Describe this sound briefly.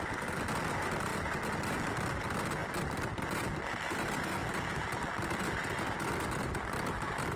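Vedikettu fireworks: firecrackers and ground shells going off so rapidly that the bangs run together into one continuous crackling rumble, with no pause.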